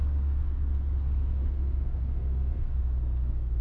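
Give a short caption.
Converted bus motorhome driving on the road: a steady low engine and road rumble heard from inside the cab.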